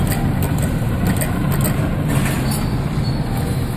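Claw crane machine moving its claw into position, a steady low hum with faint scattered ticks.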